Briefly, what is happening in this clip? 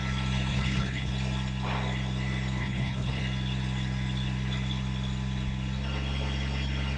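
An engine idling steadily.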